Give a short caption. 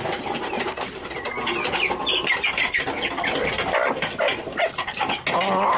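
A flock of domestic hens clucking and making short calls, with frequent small taps and clicks among them.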